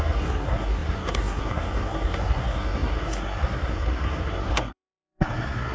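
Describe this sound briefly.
Harbour tug's diesel engines running steadily, heard from inside the wheelhouse as a low drone.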